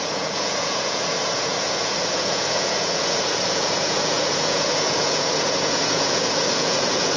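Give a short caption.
Tractor engine running under load while driving a power harrow, its rotating tines working through the soil, a steady mechanical noise that grows louder as the machine comes closer.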